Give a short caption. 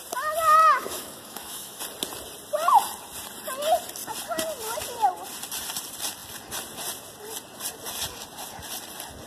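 Footsteps crunching through dry fallen leaves.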